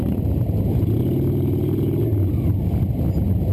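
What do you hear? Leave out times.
Motorcycle engines running at low speed in slow stop-and-go traffic: a steady, loud, low rumble from the camera bike and the cruisers packed around it. The engine note shifts a few times as the throttle is worked.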